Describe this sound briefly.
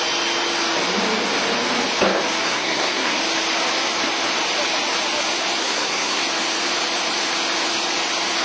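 Steady machine noise from construction machinery running.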